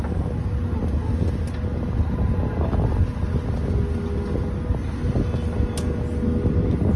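Steady low rumble of distant engine-driven machinery with a faint held hum above it, and a few light clicks.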